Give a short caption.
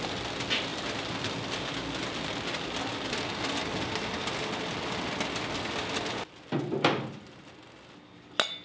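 Kitchen work.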